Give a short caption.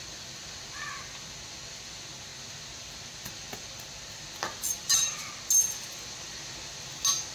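Kitchen utensils clinking and tapping now and then against pots and dishes over a steady background hiss.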